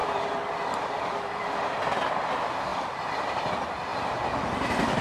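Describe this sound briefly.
WDP4 diesel locomotive (EMD GT46PAC) sounding its twin-tone long-hood horn in two long blasts, growing louder as it approaches.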